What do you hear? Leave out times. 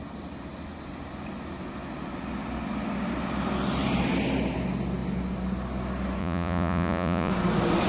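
Road traffic on a hill.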